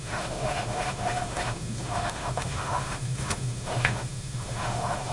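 Cheese cream sauce sizzling in a sauté pan as a wooden spoon stirs it, with short scrapes and taps of the spoon on the pan now and then.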